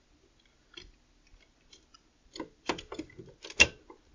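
Plastic and metal model parts clicking and knocking as the front valance panel of a DeLorean scale model is pressed onto the car's body. A single click about a second in, then a quick run of sharp knocks, the loudest near the end.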